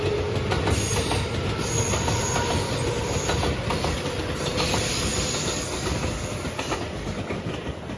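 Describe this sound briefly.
JR 213-series electric train passing close by, growing louder as it approaches and fading as it goes, its wheels clacking over the rail joints. Under it runs a whine rising steadily in pitch as the train picks up speed.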